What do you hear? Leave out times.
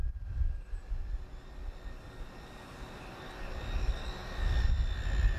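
Rail grinder working a steel diamond crossing: a high steady whine over a hiss of abrasive on rail.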